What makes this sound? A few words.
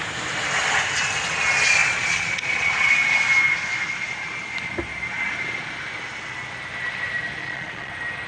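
airplane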